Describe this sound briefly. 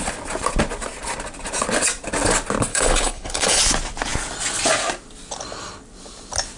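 Cardboard box and its foam insert being handled.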